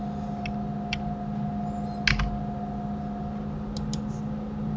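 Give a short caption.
Scattered clicks of a computer keyboard and mouse, some in quick pairs, over a steady low electrical hum.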